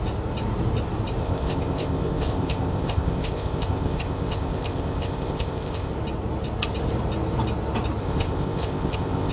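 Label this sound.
truck engine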